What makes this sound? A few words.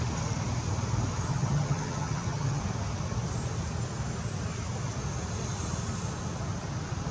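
motor vehicle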